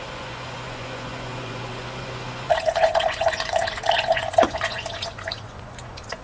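Coffee poured from a stovetop moka pot into a stainless steel mug: a stream of liquid running and trickling into the metal mug, with a steady ringing note, starting suddenly about two and a half seconds in and tailing off about three seconds later. Before it, only a faint low hum.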